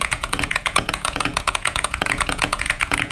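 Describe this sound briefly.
Typing on a Womier K87 mechanical keyboard with Gazzew Boba U4T tactile switches, XDA PBT keycaps, a taped and foam-lined case and lubed stabilizers.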